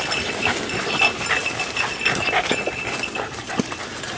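Small hunting dog growling, guarding a shot rabbit from its handler.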